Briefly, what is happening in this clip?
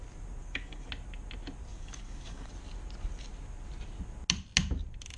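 A seized steel bolt in a Kawasaki KLR 650's aluminium crankcase being turned with a socket wrench.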